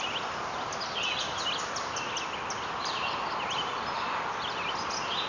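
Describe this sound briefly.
Outdoor background.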